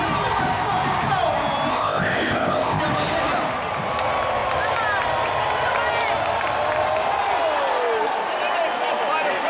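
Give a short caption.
Football stadium crowd cheering and shouting after a touchdown, with nearby fans' voices and whoops over the roar of the stands.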